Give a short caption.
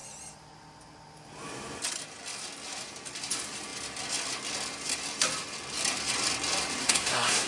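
Electrically driven mechanisms of a Rubasse coffee roaster working at the press of touchscreen buttons: first a few light clicks.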